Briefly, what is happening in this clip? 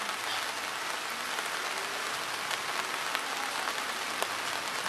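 Steady rain falling on a muddy dirt road and the vegetation around it, an even patter throughout.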